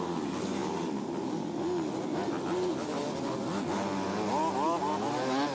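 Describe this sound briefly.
ATV engine running and revving up and down as it rides along a rough dirt trail, its pitch rising and falling over and over.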